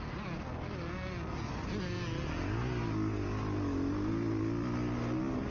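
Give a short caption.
KTM 350 XC-F single-cylinder four-stroke dirt bike engine revving up and down over and over as the bike is ridden hard around a motocross track, its pitch climbing under throttle and dropping as it shifts or rolls off.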